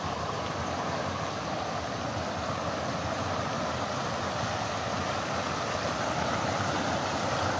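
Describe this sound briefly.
Water rushing along a narrow concrete irrigation channel, with a small step where it spills down.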